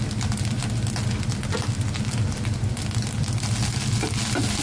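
Fried rice sizzling steadily in a wok, with a spatula stirring and scraping it, giving scattered sharp clicks that grow a little stronger near the end.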